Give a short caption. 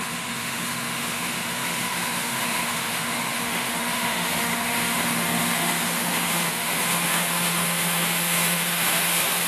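Old combine harvester running while harvesting soybeans: a steady engine note over a broad mechanical noise. It grows louder as the machine draws near.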